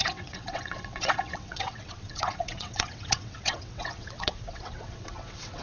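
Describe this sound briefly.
Grain being rubbed and stirred by hand in several basins at once.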